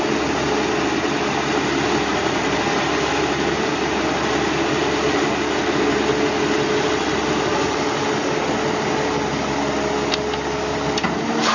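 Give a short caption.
Heavy-vehicle diesel engine running steadily.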